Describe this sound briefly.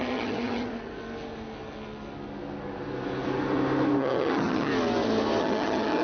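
Honda RC166 249cc six-cylinder Grand Prix racing motorcycle at racing revs. Its exhaust note climbs in pitch through the gears and drops back at each gear change, swelling loud and fading several times as the bike laps the circuit.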